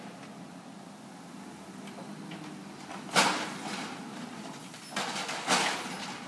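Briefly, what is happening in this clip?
Garbage truck on its collection route: the diesel engine runs steadily, broken by loud clanks and knocks as bins are handled and emptied.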